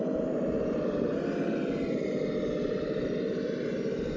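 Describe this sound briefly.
Traxxas TRX4 RC crawler under way, its Sense Innovations ESS Dual Plus sound unit playing a simulated engine through its speakers.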